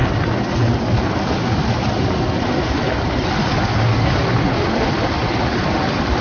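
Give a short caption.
Small wooden fishing boat's engine running steadily under way, a loud low hum, with water rushing and splashing along the hull.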